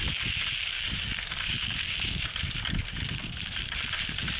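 Wind buffeting a handheld phone's microphone on a moving bicycle: an uneven low rumble with crackling handling noise, over a steady high hiss.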